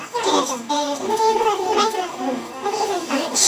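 People's voices talking, with no words made out.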